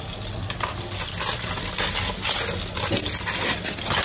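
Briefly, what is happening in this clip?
Plastic and foil chocolate-bar wrappers being torn open and crinkled by hand, in two spells of crackling with a quieter stretch between, over a low steady hum.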